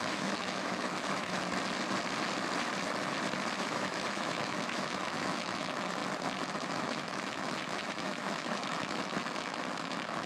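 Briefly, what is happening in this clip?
Ground fountain firework burning, giving off a steady, dense hissing crackle that does not let up.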